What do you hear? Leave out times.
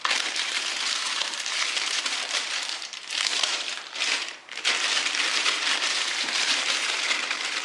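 Plastic wrapping crinkling and rustling steadily as a rifle scope is pulled out of it and unwrapped by hand.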